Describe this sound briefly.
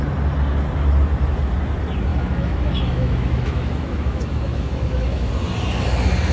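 City street ambience.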